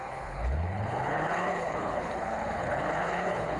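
Off-road vehicle engine revving hard twice under load during a tow-strap recovery from mud. It climbs steeply about half a second in, eases off, and climbs again near the end.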